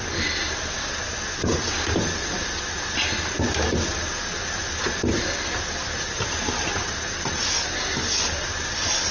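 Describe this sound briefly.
Wooden spoon stirring a thick, cooking sesame-and-hazelnut paste in an aluminium pot, with irregular knocks of the spoon against the pot.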